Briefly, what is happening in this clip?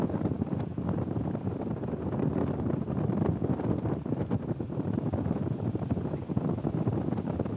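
Steady wind rushing and buffeting the microphone aboard a moving motorboat, with the boat's running noise mixed in beneath.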